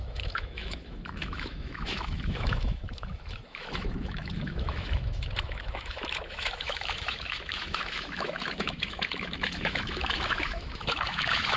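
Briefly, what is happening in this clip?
A large whelk shell being swished through shallow seawater to rinse the sand out.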